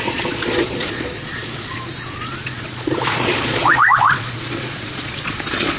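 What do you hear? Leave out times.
Frogs calling at night.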